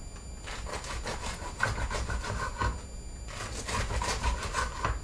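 A bread knife sawing through a crusty loaf on a wooden cutting board: two runs of quick back-and-forth strokes, the second starting after a short pause, with the crust crunching under the blade.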